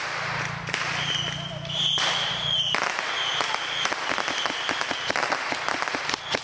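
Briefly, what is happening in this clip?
Airsoft gunfire.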